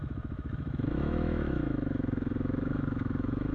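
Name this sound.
dirt bike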